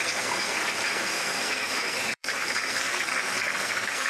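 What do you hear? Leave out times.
Rotary glass-bottle rinsing, filling and capping line running.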